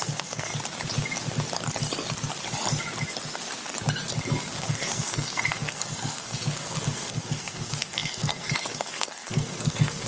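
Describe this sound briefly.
Rain and water pouring and splashing, a dense crackle of drops over a steady wash.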